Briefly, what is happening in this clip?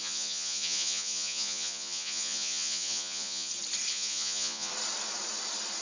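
Kitchen faucet running steadily into a stainless steel sink, the stream splashing over quinces being scrubbed by hand.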